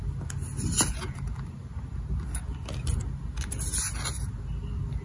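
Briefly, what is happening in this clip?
Thick matte-finish tarot cards being handled one at a time.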